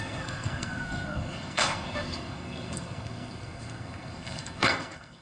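Two sharp axe blows into almond-wood logs being split, about three seconds apart.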